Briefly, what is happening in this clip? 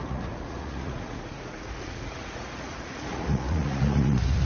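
Wind buffeting the microphone over a choppy sea, with water rushing and splashing alongside.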